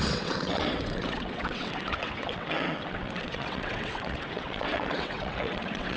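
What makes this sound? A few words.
river water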